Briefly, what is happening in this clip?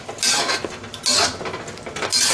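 Metal wok spatula scraping and stirring through sauce in a wok, a run of irregular scrapes and clinks, as cornstarch slurry is stirred in to thicken the sauce.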